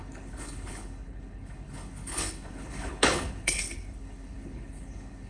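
Metal cutlery and kitchen utensils clinking as they are rummaged through, with three sharp clinks between about two and four seconds in, the middle one the loudest.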